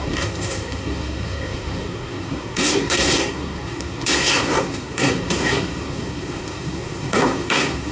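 Flat metal spatula scraping and clanking against a kadai while bottle gourd pieces are stir-fried, in a handful of short strokes from about three seconds in.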